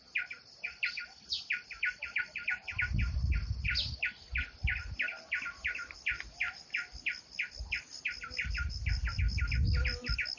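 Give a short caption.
Birdlike chirping.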